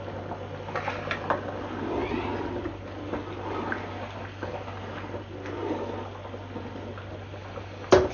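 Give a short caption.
Rice boiling in water in an aluminium pot, a steady bubbling, while a metal slotted spoon stirs and scrapes in the pot.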